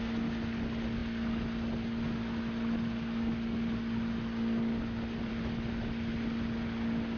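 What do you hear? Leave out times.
Motor of a small passenger boat running steadily at cruising speed, a constant hum, with wind buffeting the microphone and water rushing from the wake.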